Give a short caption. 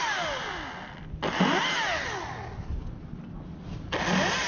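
Husqvarna T536LIXP battery top-handle chainsaw cutting small leafy limbs in three short bursts, its motor whine rising as the trigger is pulled and sliding down as it spins down between cuts.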